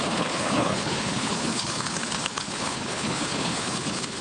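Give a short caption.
Pork offal sizzling and crackling on a hot grill, a steady dense hiss.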